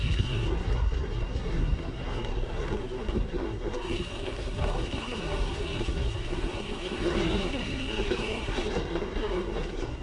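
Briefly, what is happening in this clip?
Bicycle riding over a rough road: a steady low rumble of tyres and wind with a constant hum.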